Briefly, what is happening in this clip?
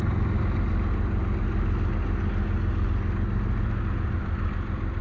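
Canadian Pacific coal train's cars rolling past at close range.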